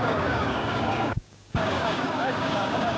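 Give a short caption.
Heavy diesel machinery running: a truck and a front-end loader working at a steady low hum, broken by several short silent gaps where the recording cuts. Voices may be mixed in.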